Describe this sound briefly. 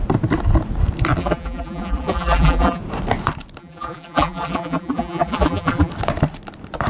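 Scissors snipping and cutting into a taped cardboard box: irregular clicks, snips and scrapes of blade on cardboard and tape, with some crinkling.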